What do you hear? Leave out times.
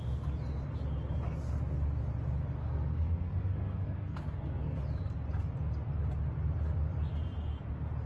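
Steady low outdoor rumble.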